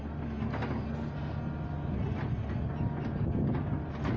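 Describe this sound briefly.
Doosan 140W wheeled excavator's diesel engine running steadily as the machine works its bucket along a sandy slope.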